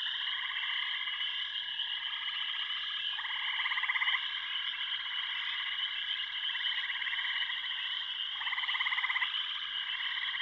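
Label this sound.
frogs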